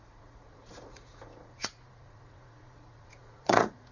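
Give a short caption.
A few small clicks from tools being handled at a fly-tying bench.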